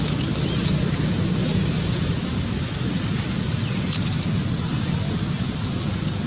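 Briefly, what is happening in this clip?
Steady outdoor background noise, mostly a low rumble, with a few faint clicks.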